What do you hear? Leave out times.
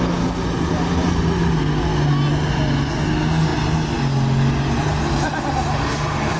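Twin-turbocharged diesel engine of a 410-cubic-inch limited pro stock pulling tractor running flat out under load as it drags the weight sled down the track, its pitch stepping a couple of times during the pull.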